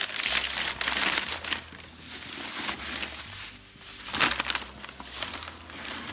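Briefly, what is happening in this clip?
Kraft packing paper and a plastic wrapping bag crinkling and rustling as they are pulled about and out of a cardboard box.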